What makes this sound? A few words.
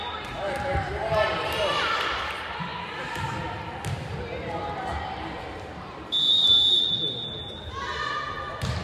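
referee whistle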